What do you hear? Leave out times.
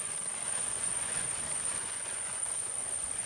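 Agusta Westland AW139 twin-turbine helicopter hovering close overhead: steady, loud rotor and engine noise with a thin high whine running through it.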